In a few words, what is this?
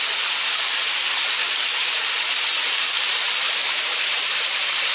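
stream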